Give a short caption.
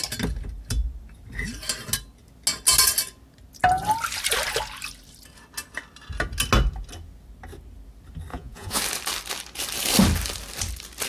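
Dishwashing at a kitchen sink: steady running tap water and sponge scrubbing.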